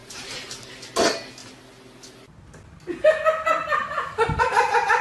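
A person laughing in quick repeated bursts, starting about three seconds in; earlier, a single sharp knock about a second in.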